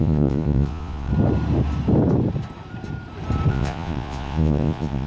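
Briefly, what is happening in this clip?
Cummins M11 turbo diesel in a 1996 International 2574 dump truck running as the truck moves over gravel.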